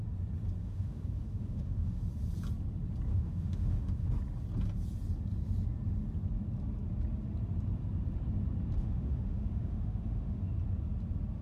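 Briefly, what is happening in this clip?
Steady low rumble of a car in motion, road and engine noise heard inside the cabin.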